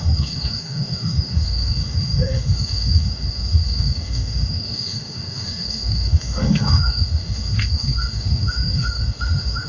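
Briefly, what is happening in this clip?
Steady high-pitched drone of insects such as crickets or cicadas, over a low rumbling noise.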